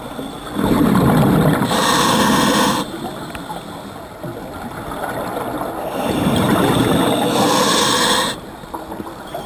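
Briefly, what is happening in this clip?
Scuba diver breathing through a regulator underwater.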